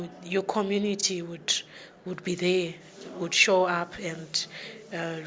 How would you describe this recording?
Sharon Sithole, working in the advocacy office of Radio Dialogue, tells how the women participate in the community radio’s activities locally.